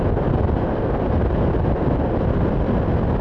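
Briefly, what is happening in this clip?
Steady wind rush and road noise from a motorcycle riding at an even cruising speed, picked up by a microphone on the bike.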